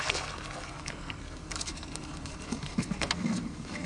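Water splashing as a spotted seatrout is grabbed by hand at the surface and lifted over the side of the boat, followed by a few sharp knocks and low thumps of the fish landing and flopping on the boat deck.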